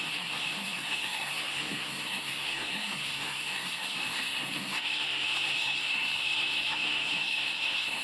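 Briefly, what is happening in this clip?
Band saw resawing a wooden plank into slats: a steady high hiss of the blade running through the wood, louder in a few stretches.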